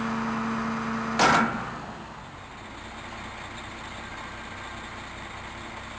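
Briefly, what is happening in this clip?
Rear bin-lift hydraulics of a DAF refuse truck.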